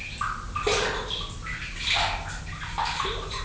Meyersche Stollen, Aarau, Schweiz - Water with train in Meyersche Stollen
Third recording of the water, this time the trains of the main station above this old tunnel are audible (binaural).